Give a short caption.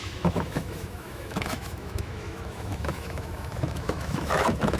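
Plastic blister-pack toy packages being handled on a shop shelf: scattered clicks and knocks.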